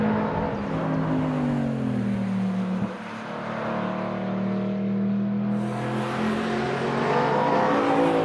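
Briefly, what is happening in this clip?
Audi sports cars, among them an Audi R8, accelerating hard past the trackside one after another. The engine note climbs and drops again and again as each car pulls through the gears and passes by.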